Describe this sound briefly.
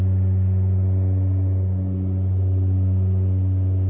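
A seaplane's propeller engine drones steadily in flight, heard loud from inside the cabin. It is a deep hum with a slow, uneven throb.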